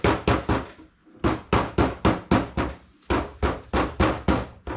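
Hammer blows in quick runs of four or five strikes, about four a second, with short pauses between runs.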